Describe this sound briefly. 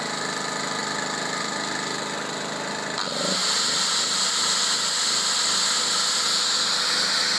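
Kruzer TH 2500 generator's four-stroke engine running steadily.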